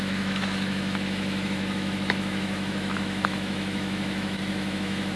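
An engine idling steadily, a constant low hum, with a few faint light ticks over it.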